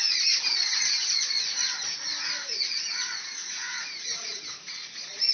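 Crows calling as they mob a perched owl, over a constant dense high twittering of birds, with a run of short repeated calls from about two to four seconds in.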